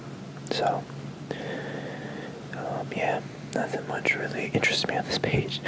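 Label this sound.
whisper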